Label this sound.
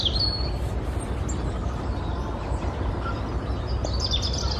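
songbird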